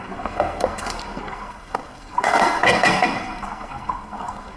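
Freshly washed pork belly handled in a plastic colander: water dripping and splashing off the wet meat, with a few light plastic knocks and a louder spell of wet clatter about halfway through.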